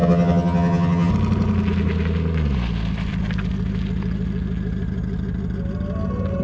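Twin-turbo Ford Coyote 5.0 V8 in a Mustang running steadily. About two and a half seconds in its pitch drops, and it then settles at a lower, slightly quieter note.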